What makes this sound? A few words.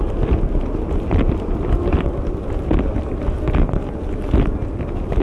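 footsteps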